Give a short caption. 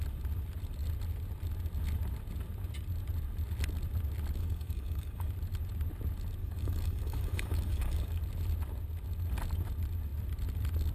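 Off-road vehicle driving down a gravel road: a steady, loud low rumble of the vehicle and wind on the microphone, with scattered clicks and rattles from the rough surface.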